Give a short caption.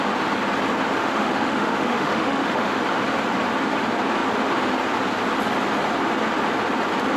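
Steady, even noise with no distinct events, which sets in just as the talking stops and holds at one level.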